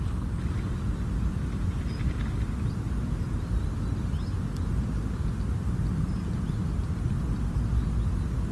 Autumn water birds, Lotosweg, Berlin, Germany - Autumn water birds just before rain
Most of the sound are by a family of Gadwall ducks, including the high squeak. It is a moorhen pattering across the lake surface and later splashes are a great crested grebe diving underwater. A heron looks on silently. The heavy bass in this recording comes from an industrial area some distance away.
Deutschland, 15 September 2021